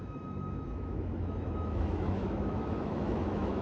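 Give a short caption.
A vehicle passing close by in city street traffic.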